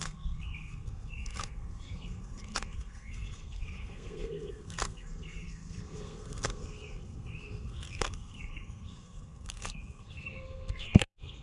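Cedar bark and small twigs crackling and snapping as they are broken up by hand for tinder, a sharp snap every second or so, the loudest near the end. Birds chirp in the background.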